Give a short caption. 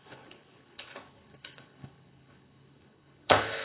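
Light clicks and knocks of circuit boards and cable connectors being handled inside an opened mixer amplifier.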